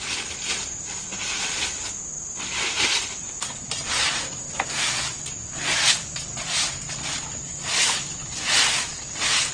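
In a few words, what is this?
broom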